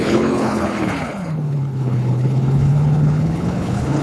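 Pickup truck engine revving up and back down twice as it pushes a wrecked car through mud, with a hiss of tyre and scraping noise during the first rev.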